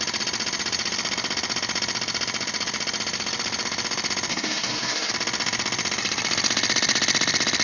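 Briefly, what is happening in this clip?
Small homemade charcoal-fired steam engine running fast, its piston and flywheel making a rapid, steady clatter.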